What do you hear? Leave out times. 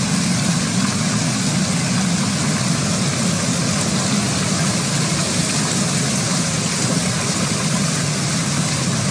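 Hailstorm: hail and heavy rain pelting down in a dense, steady hiss.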